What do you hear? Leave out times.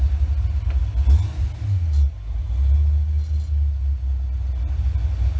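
1988 Mustang GT's 5.0 L small-block Ford V8, on Holley Terminator X fuel injection, idling with a steady low rumble at about 900 rpm.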